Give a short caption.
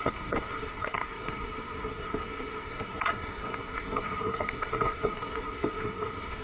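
Raccoon dog rooting about for food in dry leaves and grass: irregular sharp crackles and crunches over a steady faint hiss.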